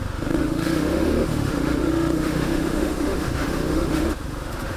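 Kawasaki KLX250S's single-cylinder four-stroke engine pulling under throttle: its pitch rises over the first second or so, holds steady, then falls away as the throttle closes about four seconds in, with clatter of the bike over rough ground. The fuel-screw mixture has just been leaned out a bit, and the engine is running a tiny bit better for it.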